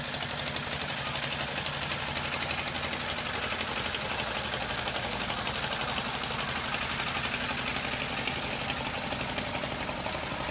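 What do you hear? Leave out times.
A boat's engine running steadily on the river, growing gradually louder as it comes closer.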